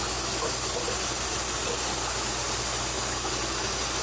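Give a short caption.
Steady hiss and low hum of fish-room aeration: an air pump feeding air stones that bubble in a large fish vat.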